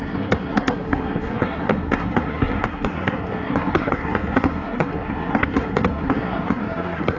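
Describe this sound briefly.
Aerial firework shells bursting in quick succession, a dense run of sharp bangs and crackles over a continuous rumble.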